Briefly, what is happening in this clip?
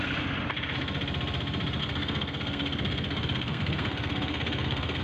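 Auto-rickshaw engine running steadily as the three-wheeler drives along, heard from inside the passenger cabin.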